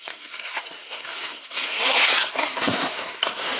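Rolled paper art prints being unrolled and spread open by hand: paper rustling and sliding, loudest about halfway through, with a few sharp crackles.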